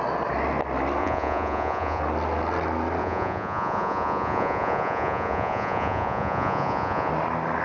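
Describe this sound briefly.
Road traffic heard from a moving bicycle, under a steady rush of wind on the microphone.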